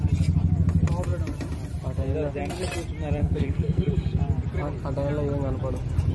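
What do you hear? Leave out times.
A low engine drone runs throughout.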